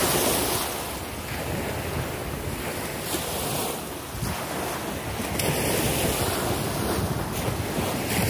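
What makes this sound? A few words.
wind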